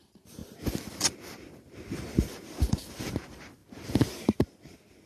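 Rustling and scraping handling noise right against a phone's microphone, irregular, with several sharp knocks.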